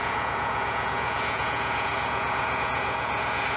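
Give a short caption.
GM GT22CW diesel locomotive's EMD two-stroke engine running steadily while hauling a loaded freight train, with a high whine over its drone.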